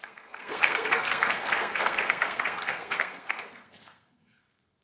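A small audience clapping for about three seconds, swelling in just under a second in and dying away about four seconds in: applause for a correctly spelled word at the close of a spelling-bee round.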